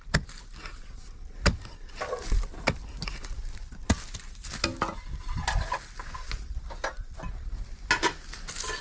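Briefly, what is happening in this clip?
Food preparation by hand: a kitchen utensil knocking and scraping against cookware in an irregular run of sharp clicks and knocks.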